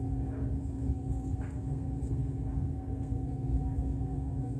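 Room tone: a steady low hum with a faint constant two-note drone and no distinct events.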